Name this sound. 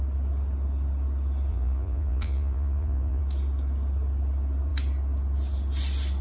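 tent poles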